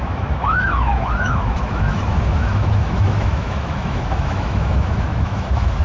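Emergency vehicle siren wailing up and down in quick cycles, four sweeps that grow fainter and fade by about two and a half seconds in, over a steady low rumble of traffic and wind noise.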